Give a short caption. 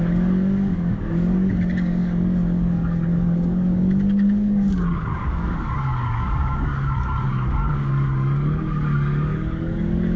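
Nissan S13's turbocharged SR20DET engine revving up and down as the car is drifted, heard from inside the cabin. Tyre squeal comes in several times over the engine.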